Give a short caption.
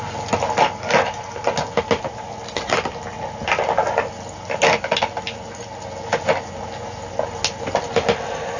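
Water trickling from a battery-powered toy sink faucet over a steady hum from its small pump, with frequent light clacks of plastic toy dishes being rinsed and set into a plastic dish rack.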